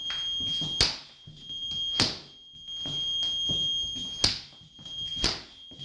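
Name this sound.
belt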